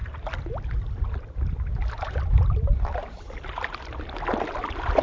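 A canoe paddle dipping and pulling through calm water, with irregular splashes and drips from the strokes.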